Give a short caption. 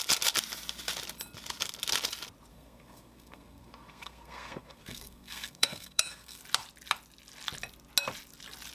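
Food-prep handling sounds: soft rustling of a paper towel as tofu is pressed and crumbled.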